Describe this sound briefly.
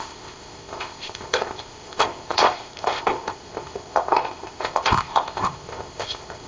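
Socket wrench ratcheting in small clicks on the Mercedes M104 engine's serpentine belt tensioner bolts.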